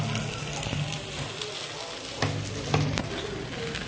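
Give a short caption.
Food sizzling in a steady hiss, with scattered sharp clinks of a metal spoon and chopsticks against bowls.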